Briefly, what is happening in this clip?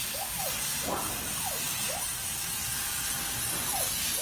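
CNC plasma cutting table cutting sheet steel: a loud, steady hiss from the plasma arc and its air, with many short rising and falling whines from the gantry drives as the torch moves and changes direction.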